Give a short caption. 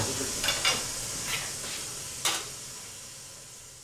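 A utensil clinking and scraping on a metal baking tray, and dishes knocking as they are cleared from a wooden table.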